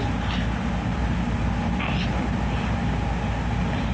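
Steady low rumble of handling noise on a handheld camera's microphone as the camera is moved about close to the subject, with two faint short sounds about half a second and two seconds in.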